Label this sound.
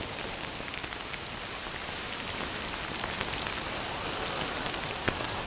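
hiss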